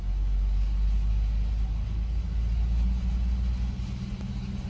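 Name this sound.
car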